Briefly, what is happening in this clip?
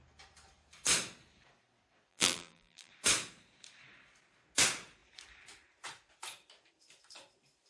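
.22 LR rimfire rifles firing single shots at irregular intervals from several shooters on the firing line, some loud and close, others fainter.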